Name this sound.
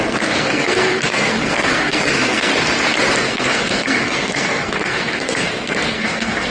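audience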